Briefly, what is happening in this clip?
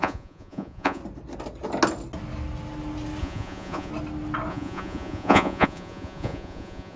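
Scattered sharp metal clanks and knocks from tools and parts being handled while fitting a truck body lift.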